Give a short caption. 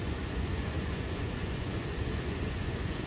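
The Upper Falls of Tahquamenon Falls, a wide waterfall, pouring over its ledge in a deep, steady rush of water.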